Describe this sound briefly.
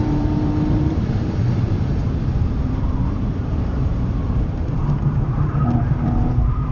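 BMW Z4 3.0i's M54 straight-six engine at full throttle, heard from inside the cabin. Its pitch climbs in long pulls through the gears.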